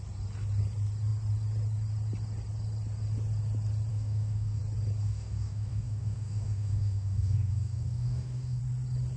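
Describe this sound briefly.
Crickets and other insects chirping steadily over a steady low hum.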